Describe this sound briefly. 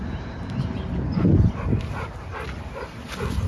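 Two large dogs playing tug of war.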